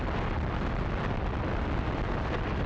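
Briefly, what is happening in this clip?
J-2X liquid-hydrogen/liquid-oxygen rocket engine in a static test firing: a loud, steady, unbroken noise, heaviest in the low end.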